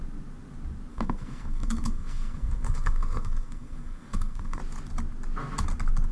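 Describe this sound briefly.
Typing on a computer keyboard: irregular runs of key clicks.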